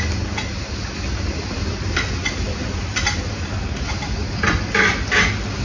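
Kitchen utensils clicking and tapping faintly and irregularly, with three louder taps in quick succession about four and a half seconds in.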